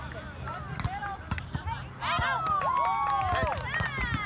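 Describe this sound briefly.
Outdoor volleyball rally on grass: sharp smacks of the ball being hit, and players calling and shouting. A few short, shrill, whistle-like tones cut through, over a steady low rumble.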